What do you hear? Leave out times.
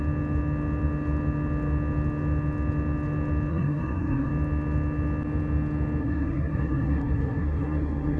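Steady cabin noise of an Airbus A319 jet airliner in flight, heard from inside the cabin: a low rumble with several steady humming tones, unchanging throughout.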